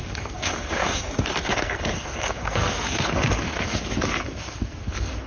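Footsteps on paving stones: an irregular scatter of scuffs and taps.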